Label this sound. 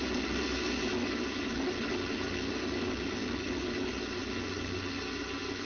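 drone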